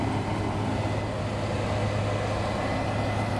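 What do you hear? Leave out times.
Case IH combine harvester's diesel engine and threshing machinery running steadily while cutting wheat.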